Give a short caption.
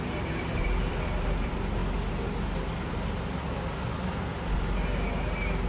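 Parked fire engine's diesel engine running with a steady low drone.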